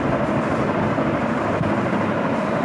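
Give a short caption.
Steady room noise, a hiss with a low rumble under it, with a couple of faint taps from a marker on the whiteboard.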